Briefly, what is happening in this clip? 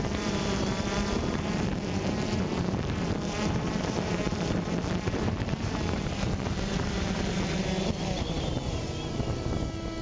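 A motor vehicle's engine running loudly.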